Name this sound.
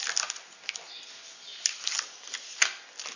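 pencil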